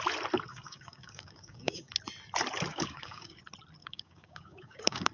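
Water sloshing and lapping against a small outrigger boat's hull, with a few sharp knocks: around two seconds in, near three seconds, and just past five seconds.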